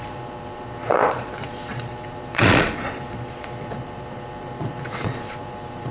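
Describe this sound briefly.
Three separate knocks on a hard surface.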